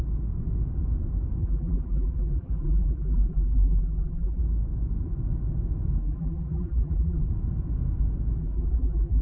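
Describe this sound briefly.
Steady low rumble of a car being driven, engine and tyre noise heard inside the cabin through a dashcam's microphone.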